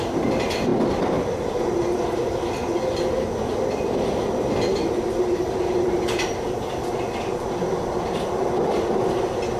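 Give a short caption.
London Underground 1972 Stock train running between stations, heard inside the carriage.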